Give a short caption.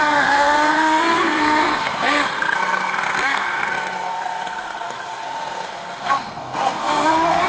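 Small nitro (glow-fuel) engine of a radio-controlled MGT monster truck, revving up and down as it is driven. Its high buzz rises and falls several times.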